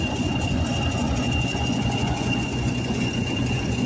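Preserved English Electric Class 40 diesel locomotive running close by, its V16 diesel engine giving a steady low hum. Over it sits a constant high whistle, the turbocharger sound that earned the class its nickname "Whistlers".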